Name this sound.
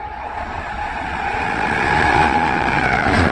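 train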